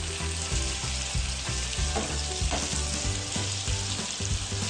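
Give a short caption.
Marinated chicken pieces sizzling steadily in melted butter in a nonstick frying pan. In the latter half a spatula stirs them around the pan, with a few sharp scraping taps.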